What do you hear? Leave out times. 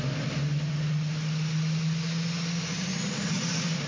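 LMM Duramax 6.6-litre V8 turbo-diesel in a 2010 Camaro SS, driving with a steady engine note that rises briefly several times as it is given throttle.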